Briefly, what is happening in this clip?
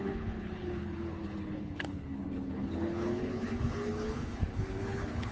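Race sport-motorcycle engine running at high revs, heard at a distance.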